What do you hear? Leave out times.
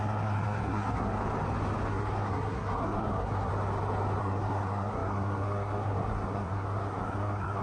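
Steady in-cabin sound of a 2023 Toyota GR86 cruising at highway speed: a constant low drone from its 2.4-litre flat-four engine under an even wash of tyre and wind noise.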